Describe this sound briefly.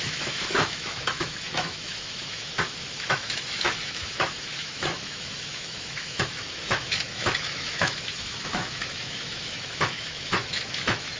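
Soft-boiled egg peeling machine running: a steady hiss with frequent, irregular clicks and knocks throughout.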